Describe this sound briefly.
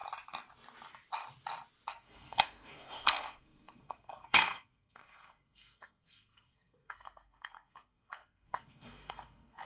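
Small 3D-printed plastic salt-shaker parts clicking, knocking and scraping as caps are pushed and twisted onto their bodies and set down on a desk, with a few sharp knocks and two short squeaks of plastic rubbing on plastic during a fit test.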